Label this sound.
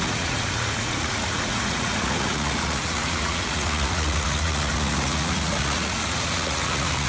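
waterfall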